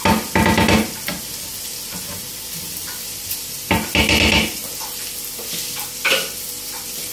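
Wooden spatula stirring and scraping egg-and-kebab bhurji in a non-stick frying pan, in short bursts near the start and about four seconds in, over a faint sizzle of the food frying.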